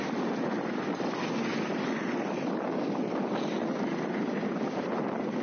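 Steady rush of wind and motorcycle engine and road noise while riding, picked up by a phone microphone.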